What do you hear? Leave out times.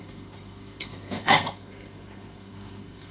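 Metal knife and fork clinking and scraping against a plate while cutting food, a scattered series of short clicks and knocks.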